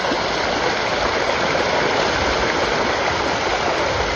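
A dense school of fish thrashing at the water's surface in a feeding frenzy, making a steady, continuous splashing.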